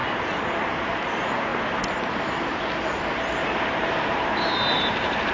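Steady noise of road traffic, with a few faint high chirps and one short high whistle about four and a half seconds in.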